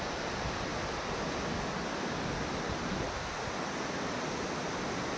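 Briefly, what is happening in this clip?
Glacier-meltwater waterfall pouring down a rock face into a snow-and-ice gorge: a steady, even rush of falling water and spray.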